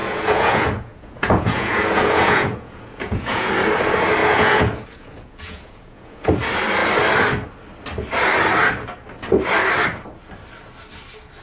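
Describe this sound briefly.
Japanese hand plane with a first-generation Kanai blade shaving a spruce soundboard.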